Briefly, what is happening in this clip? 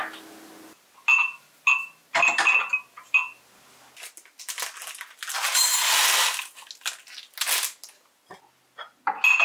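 Porcelain teaware and a wooden tray being set down on a counter: about a dozen separate clinks and knocks, some ringing briefly.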